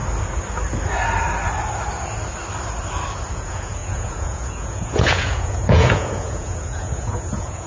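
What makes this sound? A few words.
sling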